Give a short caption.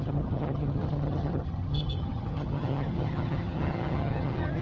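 Motorcycle engine running steadily under way, with a loud, constant rush of wind and road noise over the microphone.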